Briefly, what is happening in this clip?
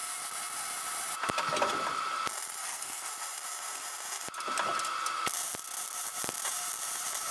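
MIG welder crackling and hissing in short runs that stop and start again several times: stitch welding a steel roll bar base plate to the floor sheet metal an inch and a half to two inches at a time.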